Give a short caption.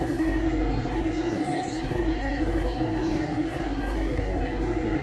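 A pen writing on paper in a few short scratchy strokes, over a steady machine hum with a low held tone.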